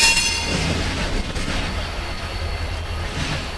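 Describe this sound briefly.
A train passing close by with a heavy, steady rumble, and brief high-pitched wheel squeals now and then.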